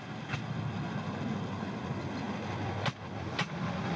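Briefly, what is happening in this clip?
Bamboo train (norry) running on the rails, its small petrol engine and the wheels making a steady drone and rumble.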